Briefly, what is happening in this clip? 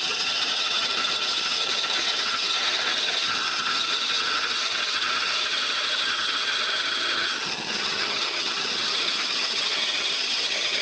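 Bandsaw cutting a curve through a thick wood slab: the blade rasps steadily through the wood, changing slightly a few times as the feed shifts.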